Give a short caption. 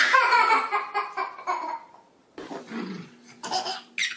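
Baby laughing hard.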